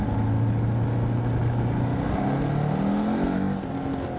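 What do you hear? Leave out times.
KTM V-twin motorcycle engine, heard from an onboard camera on the bike, revving up and down through a series of bends: the pitch rises as it accelerates out of each curve and falls back when the throttle closes.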